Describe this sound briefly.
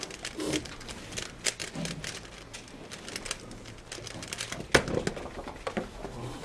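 3x3 Rubik's cube being turned fast by hand, a dense run of plastic clicks and clacks as its layers snap round.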